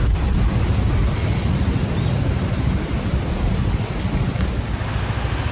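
Wind rumbling on the microphone, with a few faint, short, high bird chirps near the end.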